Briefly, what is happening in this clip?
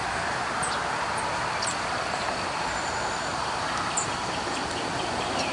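Open-air rural ambience.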